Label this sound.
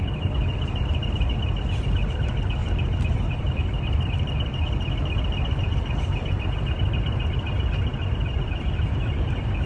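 truck engine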